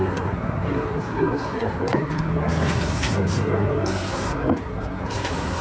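A steady low hum like a running vehicle engine, with faint voices and two sharp clicks, one about one and a half seconds in and one near the end.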